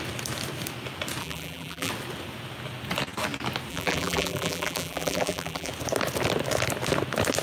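Crinkling and crackling right at the microphone, a run of sharp clicks that starts sparse and grows dense and louder from about halfway through.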